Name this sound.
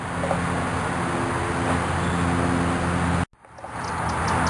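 ambient noise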